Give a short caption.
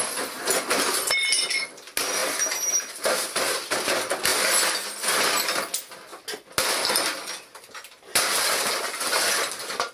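An old CRT all-in-one computer being stomped and kicked apart: its screen glass shatters and its plastic case cracks, with shards crunching and scattering underfoot. The smashing comes in loud bouts broken by short pauses.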